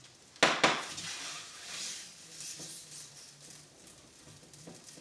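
Metal cookware clanking against a frying pan on the stovetop: two sharp clanks close together, followed by a few seconds of softer rattling and small knocks.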